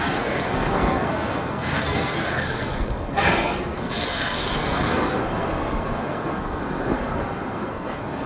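Shimano Twin Power 14000 spinning reel working under the load of a hooked kingfish, cranked in bursts of about a second with short pauses between them.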